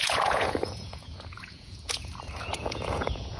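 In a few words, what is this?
creek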